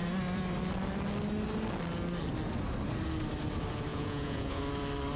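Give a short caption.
Rotax 125 DD2 EVO two-stroke kart engine running at racing speed, heard from on board, its revs climbing along the straights and dropping into the corners several times.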